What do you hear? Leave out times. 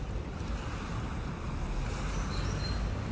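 Steady ambience of wind and sea surf.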